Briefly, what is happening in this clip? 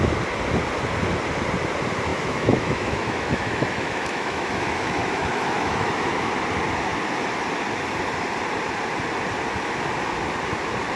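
Ocean surf washing steadily onto a beach.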